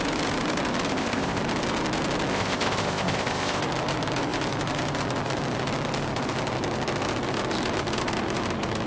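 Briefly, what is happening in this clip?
Space Shuttle Discovery's solid rocket boosters and main engines firing during ascent: a loud, steady rocket noise with no let-up.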